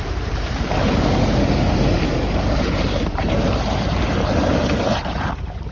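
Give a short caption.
Floodwater rushing and swirling down a drain as it is unclogged with a pole.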